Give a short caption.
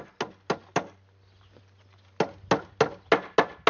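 Hammering on wood.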